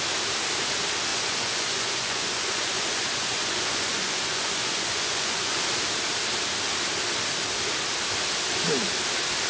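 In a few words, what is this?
waterfall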